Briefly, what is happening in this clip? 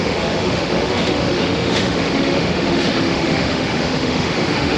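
Small farm tractor's diesel engine running steadily as it tows a passenger trailer over a dirt track, with occasional knocks and rattles from the ride.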